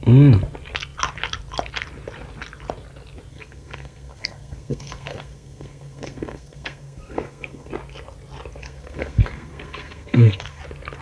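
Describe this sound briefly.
Close-up crunching, biting and wet chewing as a person eats sauce-coated fried chicken, tearing meat off the bone, with many small crackles.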